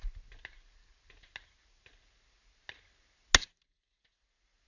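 A single shot from an M1A .308 semi-automatic rifle about three and a half seconds in, very loud and sharp. Faint scattered clicks and knocks come before it.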